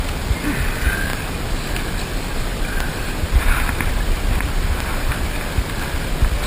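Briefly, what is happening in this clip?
Low wind rumble on the microphone with faint water sounds around a small plastic kayak, broken by a few soft knocks and one small click.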